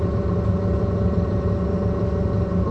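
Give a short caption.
2009 NABI 416.15 transit bus with a Caterpillar C13 ACERT diesel running at a steady speed: an even engine drone with a steady whine from the axle.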